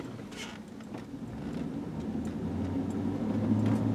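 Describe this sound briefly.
Car engine and road noise heard from inside the cabin as the car pulls away.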